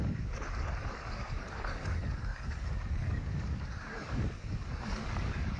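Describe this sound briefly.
Wind buffeting the microphone and tyres rolling over a dirt trail as a downhill mountain bike descends at speed. It is a steady, loud rushing rumble that swells and dips with the terrain.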